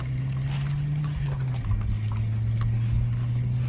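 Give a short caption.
A steady low engine hum.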